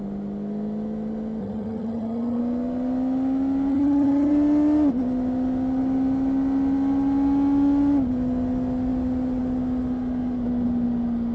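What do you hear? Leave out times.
Honda CB650R's inline-four engine accelerating hard with its pitch climbing.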